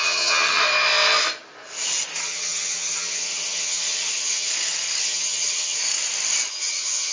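A bench grinder grinding a welded sheet-steel box, its motor humming under the grinding. After a cut about one and a half seconds in, a corded angle grinder grinds the same steel box steadily, with a high whine over the grinding.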